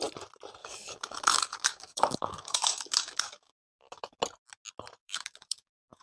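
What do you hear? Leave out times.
Crisp panipuri shells being crunched and chewed, with sharp crackling bites coming in bursts and short quiet gaps between mouthfuls.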